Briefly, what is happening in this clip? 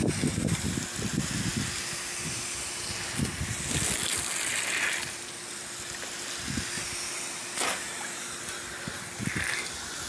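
Garden hose water jet spraying into a swimming pool, a steady hiss of water.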